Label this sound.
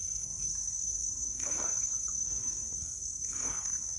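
water lapping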